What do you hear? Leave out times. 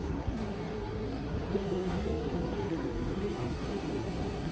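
Steady city street traffic.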